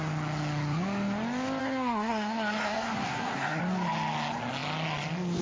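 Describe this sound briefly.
Audi quattro rally car's turbocharged five-cylinder engine revving up and down over and over while the car is spun in circles on tarmac.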